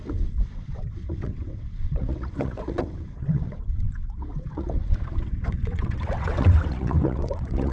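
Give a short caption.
A double-handled baitcasting reel being cranked and rod handling noise while a hooked fish is reeled in on a small boat, with irregular knocks and water noise against the hull.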